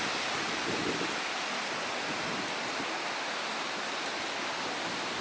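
Wind-driven waves breaking on a pebble beach, a steady rushing surf, with gusts of wind buffeting the microphone.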